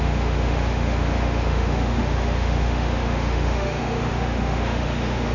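Steady low rumble of the Walt Disney World Railroad steam train running. The deepest part of the rumble drops a little about three and a half seconds in.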